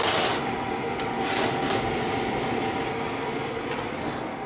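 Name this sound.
oven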